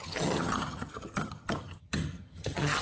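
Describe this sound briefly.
Packaging being cut, torn and crinkled open: plastic wrap and a cardboard box and paper insert rustling and crackling, with many small clicks and knocks.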